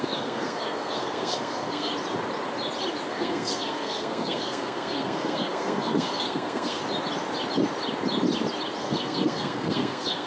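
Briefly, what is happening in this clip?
Small birds chirping in quick, irregular repeated notes over a steady background of city noise.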